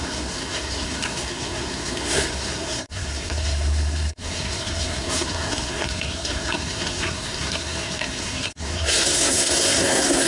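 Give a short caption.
A person slurping instant noodles loudly in three bursts.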